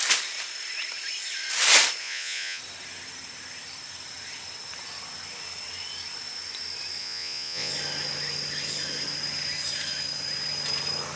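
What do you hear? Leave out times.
Footsteps crunching through leaf litter and undergrowth.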